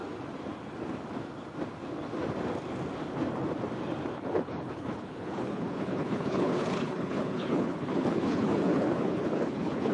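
Wind buffeting the microphone: a rushing, rumbling noise that swells a little louder in the second half.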